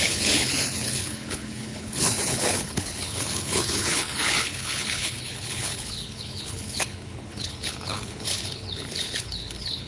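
Paper masking tape being peeled off a car roof and the end of a roof rail, where it masked a fresh silicone glue line. It makes a dry ripping noise in several long pulls over the first half, with a couple of sharp clicks.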